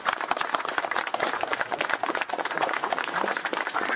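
Small crowd applauding, a dense, continuous run of hand claps.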